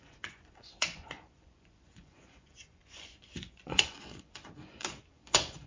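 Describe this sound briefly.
Plastic Happy Build Technic-style parts clicking and snapping as connector pieces and pins are pressed together and handled: an irregular run of sharp clicks, a few of them much louder.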